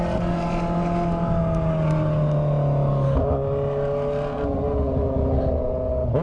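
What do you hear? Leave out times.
Motorcycle engine heard from the rider's seat while riding.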